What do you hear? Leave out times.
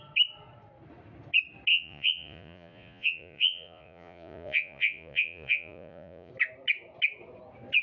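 Yellow-vented bulbul calling.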